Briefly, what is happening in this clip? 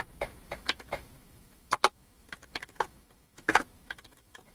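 Computer keyboard being typed on: a scattering of separate, irregularly spaced keystrokes, faint and with short gaps between them.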